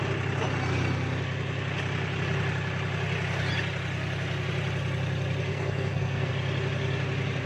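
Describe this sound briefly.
John Deere tractor's diesel engine running steadily under load while pulling a disc plough through soil.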